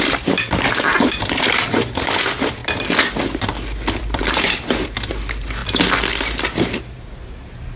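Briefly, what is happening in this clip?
Thick slime mixed with pieces of aluminium foil being squeezed and kneaded by hand.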